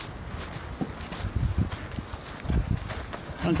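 Footsteps on sandy gravel ground: a few soft, irregular steps, with a voice starting to speak right at the end.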